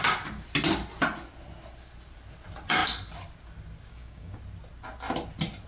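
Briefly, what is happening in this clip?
Knocks and clicks of a pressure washer's plastic-and-metal handle frame being handled and fitted together.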